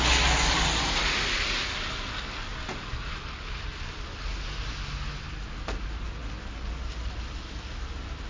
Rainy Sepa street, Tartu, Estonia